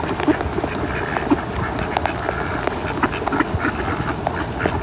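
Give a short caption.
A crowd of mallard ducks quacking and chattering close by.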